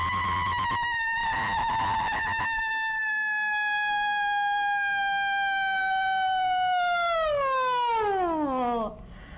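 One long, very loud, high-pitched scream from a voice, held near one pitch for about eight seconds, sagging slightly, then sliding steeply down and cutting off about eight and a half seconds in.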